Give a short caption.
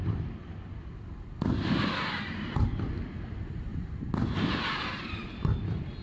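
Daytime fireworks display.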